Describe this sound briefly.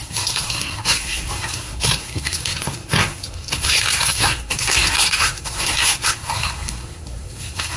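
Slime being squished and kneaded by hand, giving a run of irregular sticky clicks and pops with denser crackling stretches.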